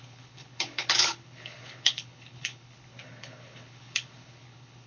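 Hard plastic action figures being handled off-camera: a handful of sharp clicks and taps, with a short clatter just over a second in.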